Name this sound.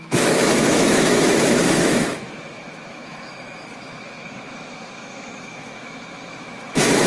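balloon burner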